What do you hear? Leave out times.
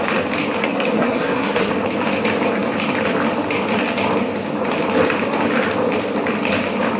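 Drum-type quail plucker running, its spinning rubber-fingered disc tumbling scalded quail against the rubber fingers to strip the feathers.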